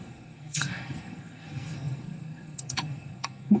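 A few sharp computer clicks over quiet room hum, the loudest about a second in and a quick cluster near three seconds, as the lecture slides are changed on the computer.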